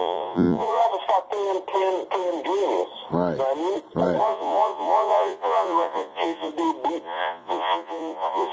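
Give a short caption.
Continuous talking heard through a thin, narrow-band line that sounds like a phone or radio.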